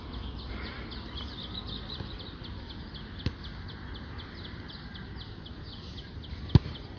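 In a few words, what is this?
outdoor ambience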